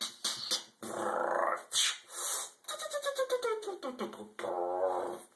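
Techno-style vocal beatboxing: quick mouth clicks and hissing hi-hat sounds, a long falling vocal glide about two and a half seconds in, then a wobbling buzzy tone near the end.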